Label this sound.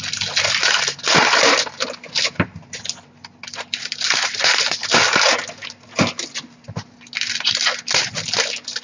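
card pack wrapper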